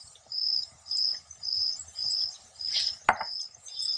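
A cricket chirping steadily, about two short high chirps a second. About three seconds in comes a single sharp clink of a metal spoon against the jar or bowl.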